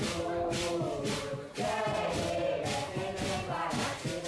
Mapia- Amazonas, Brazilië - santo daime - church
Santo Daime church is founded in the 1930's by Raimundo Irineu Serra aka mestre Irineu. He was a rubber tapper and at one time visited by the holy virgin Mary who instructed him to start this new religion which includes drinking of ayahuasca ('daime') and sing. During festival they are also dancing, from sunset to dawn.
Região Norte, Brasil, 6 July 1996